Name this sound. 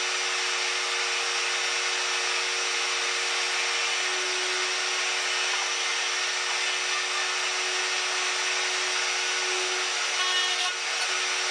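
router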